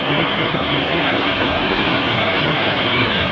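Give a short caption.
Heavy downpour with rainwater gushing out of drainpipe outlets into a concrete gutter: a steady, dense rush of water.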